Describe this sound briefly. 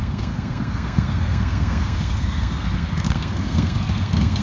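Cruiser motorcycles riding past on a highway, their engines running deep and low amid road traffic.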